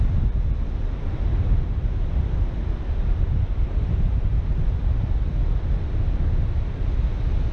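Steady surf washing on the beach, with wind buffeting the microphone in a constant low rumble.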